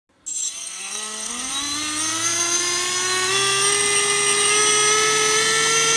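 Xhover 2204 2300KV brushless motor spinning an HQ 5040 tri-blade propeller on a thrust stand, starting under half a second in and throttled up slowly toward hover thrust. A whine that rises steadily in pitch, then holds steady near the end.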